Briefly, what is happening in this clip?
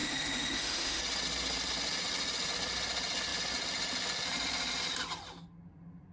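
Hand blender with a whisk attachment whipping egg whites into meringue in a glass bowl.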